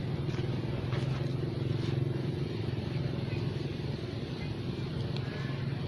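Steady low mechanical hum that holds at an even level throughout, with a few faint high chirps over it.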